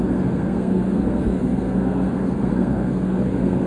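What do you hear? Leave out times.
A steady low mechanical hum with one constant low tone, unchanging throughout: background noise from something running nearby.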